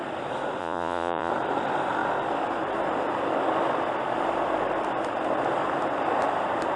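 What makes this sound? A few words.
helicopter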